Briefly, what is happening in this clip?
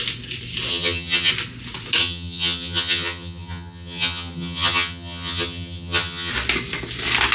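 Clinks, taps and rustles of hard items and packaging being handled and set down while unboxing.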